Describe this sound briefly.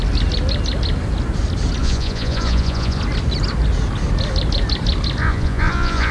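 Wild birds calling in the bush.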